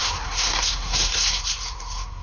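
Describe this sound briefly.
Pokémon trading cards handled and shuffled in the hands.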